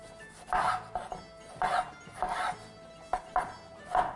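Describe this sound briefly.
Chef's knife dicing tomatoes on a wooden cutting board.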